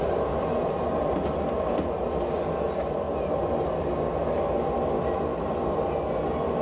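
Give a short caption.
Industrial saw machine and its roller conveyor running, a loud steady mechanical din.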